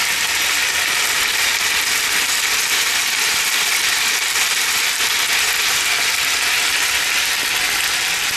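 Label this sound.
frying bacon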